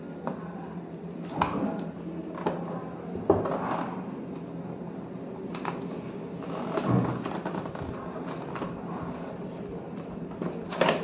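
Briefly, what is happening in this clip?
Cardboard retail box being worked open by hand: irregular scrapes, rustles and sharp knocks of the cardboard flaps, with a steady low hum underneath.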